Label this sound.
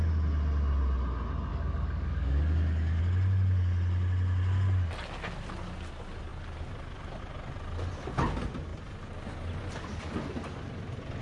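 4WD vehicle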